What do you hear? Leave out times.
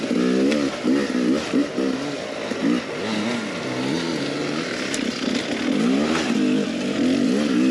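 Beta 300 RR two-stroke enduro motorcycle engine being ridden hard, its pitch rising and falling over and over as the throttle is opened and shut in quick bursts.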